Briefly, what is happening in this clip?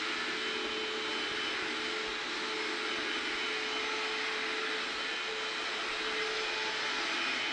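Hair dryer blowing with a vacuum cleaner running faintly underneath: an even rush of air over a steady motor hum, unchanging throughout.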